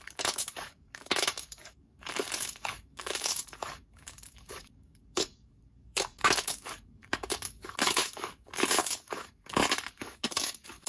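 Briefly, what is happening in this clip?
Green slime squeezed and pressed by hand, crackling and popping.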